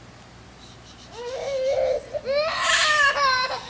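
A young child or baby fussing and crying faintly, a few whiny, wavering cries starting about a second in.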